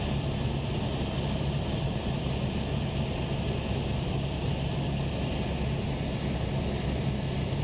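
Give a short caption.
Steady engine drone of an aircraft heard from on board.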